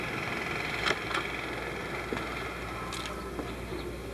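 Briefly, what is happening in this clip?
A car's engine running as the car pulls up and idles, with a few light clicks.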